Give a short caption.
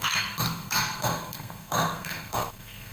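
A spoon stirring and scraping a thick potato-and-egg batter in a porcelain bowl: quick runs of clinks and scrapes against the bowl, with short pauses between runs.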